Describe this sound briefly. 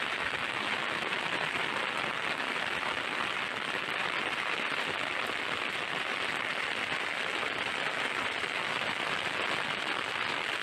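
Rain falling steadily on a flat concrete rooftop: an even patter of many small drops on the wet surface.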